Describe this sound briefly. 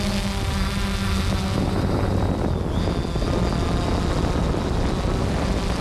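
3DR Solo quadcopter's electric motors and propellers heard from the camera on the drone itself: a steady, loud propeller drone with a high wavering whine and wind noise on the microphone as it descends.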